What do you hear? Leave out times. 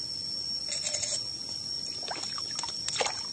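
Stream water sloshing, trickling and pouring as a bamboo tube is rinsed and filled in shallow water.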